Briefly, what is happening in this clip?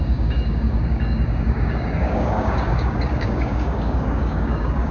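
Streamlined passenger cars of a train rolling past on the rails with a steady rumble.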